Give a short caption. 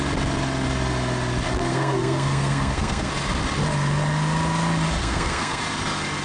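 Porsche 911 (997 mk1) Carrera's flat-six with the Porsche Sport Exhaust, pulling through the gears. The engine note climbs in pitch and drops back at each gear change.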